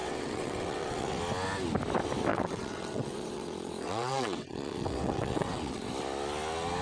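Motorcycle engine running quietly at low speed, its pitch climbing and dropping again several times as the throttle is opened and closed.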